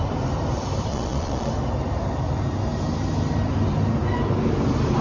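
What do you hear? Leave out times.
Meitetsu 3500 series electric train slowing to a stop alongside the platform, its wheels rumbling steadily on the rails.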